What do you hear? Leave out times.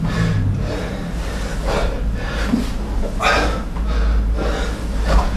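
A man breathing hard during sit-ups.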